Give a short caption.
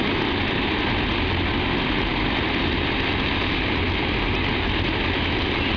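U.S. Navy LCAC hovercraft running loud and steady on its air cushion: the gas turbines and twin ducted propellers make a constant, dense noise with a heavy low rumble.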